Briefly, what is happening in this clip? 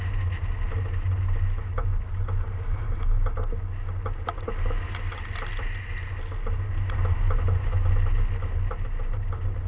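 BMW 335d driving on a snow-covered course, heard from a camera mounted low on the car's side: a heavy, steady wind and road rumble, with a few sharp knocks.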